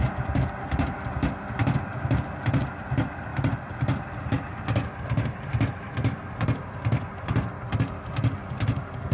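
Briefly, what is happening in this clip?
Diesel engine of a John Deere tractor running steadily under load while it drives and pulls a tractor-mounted rotary mulcher through loose soil, with an even, rapid pulsing beat.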